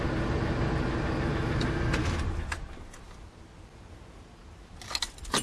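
Ford E250 van's Triton V8 idling steadily, then switched off about two seconds in and dying away. Near the end there are a few light clinks of the ignition keys.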